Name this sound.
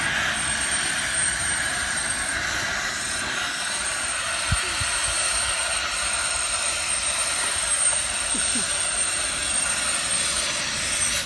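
steam locomotive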